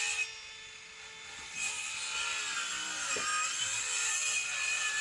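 Reciprocating saw cutting wood, its motor whining over the rasp of the blade. It stops about half a second in and starts again a little under two seconds in, its pitch rising and falling as it works through the cut.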